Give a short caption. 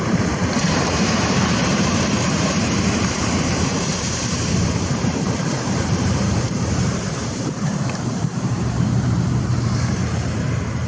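Small waves breaking and washing up a sandy beach: a steady noise of surf with a low rumble underneath.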